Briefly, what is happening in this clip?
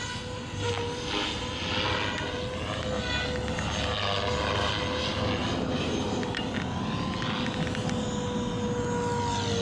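Gaui X3 electric RC helicopter flying aerobatics overhead: a steady motor-and-rotor whine holds close to one pitch with small dips.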